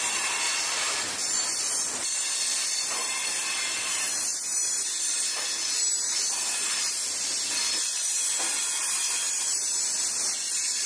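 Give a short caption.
Freight cars of a Norfolk Southern manifest train rolling steadily past: a constant hissing clatter of steel wheels on the rails.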